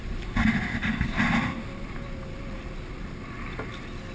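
Wind and water around a small boat on open water, with a sharp thump about half a second in and a brief rustle just after.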